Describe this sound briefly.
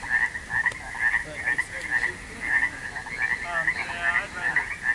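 A chorus of frogs calling from the water.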